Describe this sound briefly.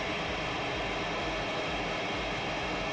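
Hand-held gas brazing torch flame hissing loudly and steadily, close up, as it heats a copper suction-pipe joint on a refrigerator evaporator coil for brazing.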